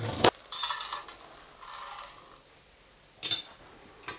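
Chef's knife chopping couverture chocolate on a plastic cutting board, a few quick strokes at the start, followed by scraping and rustling. Two light clinks come later, as the chocolate goes into a metal bowl.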